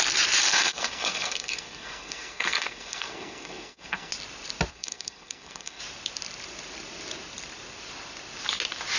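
A blind-bag wrapper crinkles for about the first second as the figure is taken out. After that come scattered small clicks of K'nex plastic pieces being handled and fitted together.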